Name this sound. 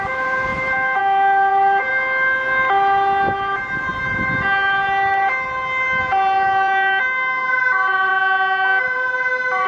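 ambulance siren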